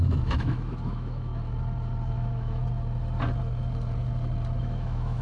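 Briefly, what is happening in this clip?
JCB 3DX backhoe loader's diesel engine running steadily under load while the backhoe bucket digs into stony soil, with scattered knocks of the bucket on rock.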